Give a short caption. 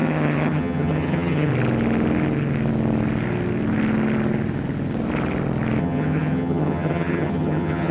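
Propeller aircraft engine running steadily, its pitch shifting a few times, from a single-engine Tenzan torpedo bomber.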